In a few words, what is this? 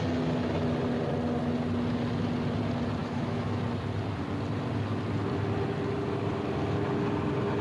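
aircraft engine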